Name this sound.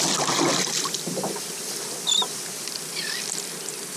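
splash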